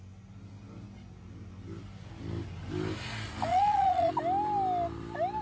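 A vehicle engine hums steadily and grows louder as it draws near. Just over halfway in, a man starts imitating a police siren with his voice through a handheld megaphone: two slow wails, then a fast up-and-down yelp.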